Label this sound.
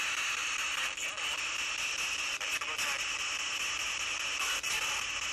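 ghost box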